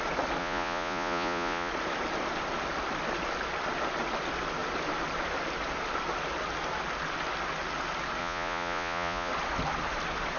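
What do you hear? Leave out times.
Steady rushing outdoor background noise with a faint, high, steady tone; the steam locomotive is too far off for any chuffing to stand out.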